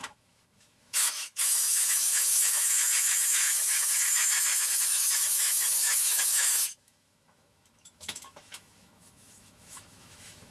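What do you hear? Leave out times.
Compressed-air blow gun blowing off a lathe's spindle nose. A long hissing blast is cut by quick flicks of the trigger, two short puffs follow.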